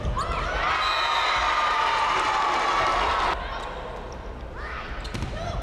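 A volleyball struck at the net just after the start, followed by loud shouting and cheering voices in a large gym that cut off abruptly about three and a half seconds in. A second round of shouts and cheers starts near the end.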